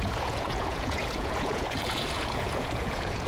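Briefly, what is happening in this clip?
Wind buffeting the microphone and sea water washing against a concrete breakwater, over a low steady drone.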